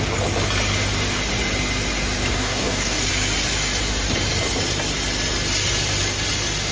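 Automatic buckle assembly machine running steadily: a constant mechanical hum with hissing air and faint, scattered clicks from its stations.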